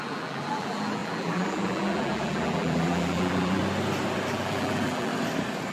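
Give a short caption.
City street traffic noise.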